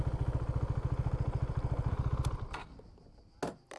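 KTM Duke 390's single-cylinder engine running at low revs with an even pulse, then cut off suddenly about two and a half seconds in. A few sharp clicks follow.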